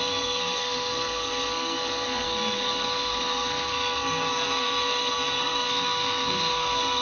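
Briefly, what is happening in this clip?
Potter's wheel motor running at a constant speed, giving a steady whine made of several pitches while the clay is thrown into a cylinder.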